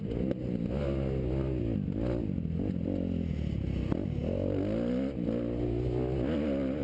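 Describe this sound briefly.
Kawasaki motocross bike's engine revving hard and dropping off over and over as the rider accelerates, shifts and brakes around a dirt track.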